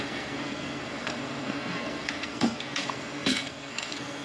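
About five sharp metallic clicks and knocks as a spring-loaded servo is worked out of its bore in a Ford 4F50N automatic transmission case, the loudest about three and a half seconds in, over a steady background hum.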